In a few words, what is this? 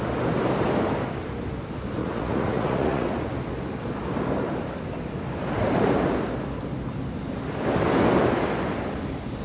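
waves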